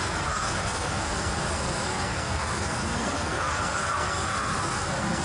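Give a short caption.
Outdoor ambience: a steady faint hum of insects.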